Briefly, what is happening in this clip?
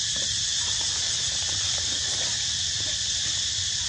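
Steady high-pitched insect chorus with a low rumble underneath.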